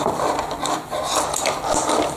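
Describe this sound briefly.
Hard plastic parts of a disassembled toy telehandler and hand tools being handled and knocked on a tabletop.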